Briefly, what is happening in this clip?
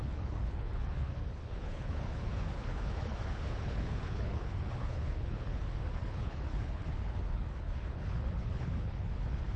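Wind rushing over the microphone of a paraglider in flight: a steady rumbling noise, heaviest in the low end.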